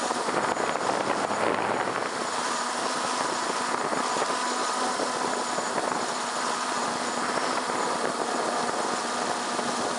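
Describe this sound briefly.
Bugs 3 quadcopter's four brushless motors and propellers whirring in flight, heard from a camera mounted right beneath them. The whine holds steady.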